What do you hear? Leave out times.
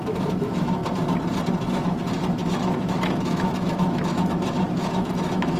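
Metal hand-cranked corn mill grinding corn: a steady grinding noise full of small clicks.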